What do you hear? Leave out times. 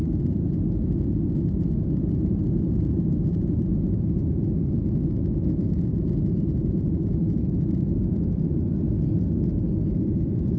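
Steady low roar of a jet airliner in flight, engine and airflow noise heard inside the cabin.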